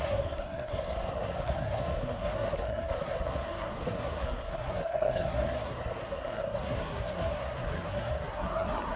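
Jet engines of a departing Boeing 787-9 airliner heard from the ground as it climbs away. A steady deep rumble runs under a held droning tone.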